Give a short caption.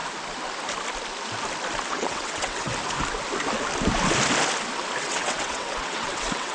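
River water rushing, growing louder throughout.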